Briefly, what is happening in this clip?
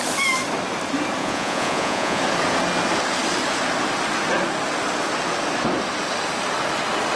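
Mack prime movers hauling mining trucks on multi-axle floats passing by: a steady rush of heavy diesel engines and tyre noise.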